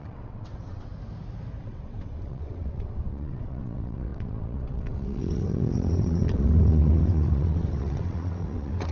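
Street traffic: a car passes close by, its engine and tyre noise swelling to a peak about six and a half seconds in and then fading, over a steady traffic rumble.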